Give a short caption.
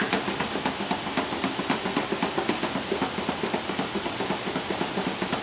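Lidded plastic box holding a removed implant in Ringer's solution, wrapped in a towel and shaken hard by hand, rattling and sloshing in a rapid, steady rhythm.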